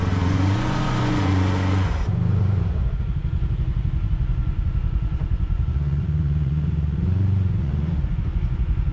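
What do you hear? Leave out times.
Side-by-side UTV engine running hard on a trail climb, its pitch rising and falling as the throttle is blipped.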